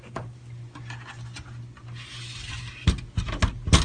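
Handling sounds: a soft rub about two seconds in, then two sharp knocks near the end.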